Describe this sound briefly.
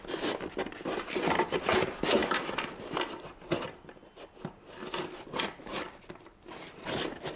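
Hands rubbing and scraping a kayak's fabric hull skin and its rigid seat, which serves as the spreader, as the seat is worked into place inside the hull.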